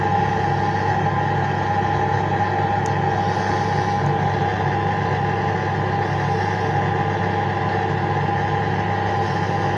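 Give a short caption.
A steady, unchanging machine hum with a constant pitch that neither rises nor falls.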